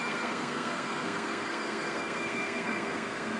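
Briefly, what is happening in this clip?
Casadei Alu Bender edge-processing machine running as it mills and bends paper honeycomb board: a steady, loud machine noise with a high motor whine.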